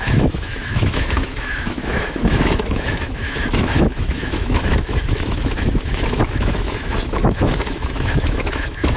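Mountain bike descending a rough trail at speed: wind buffets the microphone while the bike clatters and knocks over bumps and roots. A high tone comes and goes throughout.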